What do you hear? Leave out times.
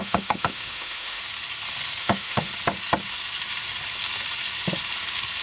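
Vegetables sizzling in hot oil in a frying pan, a steady hiss, while a fork stirs them, clicking and scraping against the pan.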